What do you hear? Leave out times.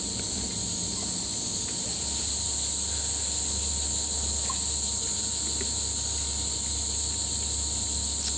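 Steady high-pitched insect chorus, the dominant sound throughout.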